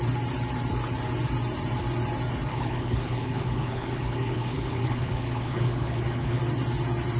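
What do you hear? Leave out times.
Steady low machine hum, even in level throughout.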